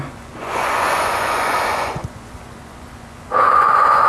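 A woman breathing deeply: an audible breath out through the mouth lasting about a second and a half, a short pause, then a deep breath in beginning near the end.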